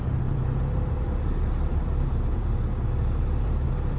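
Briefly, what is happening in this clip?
City transit bus heard from inside the cabin: steady low engine and road rumble.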